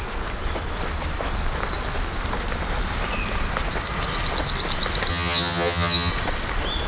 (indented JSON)
{
  "title": "Promenade dans le Bois de Hal - A Walk in the Hallerbos - Promenade dans le Bois de Hal - A Walk in thé Hallerbos",
  "date": "2011-04-17 11:07:00",
  "description": "Promenade dans le Bois de Hal - A Walk in the Hallerbos.",
  "latitude": "50.71",
  "longitude": "4.27",
  "altitude": "116",
  "timezone": "Europe/Brussels"
}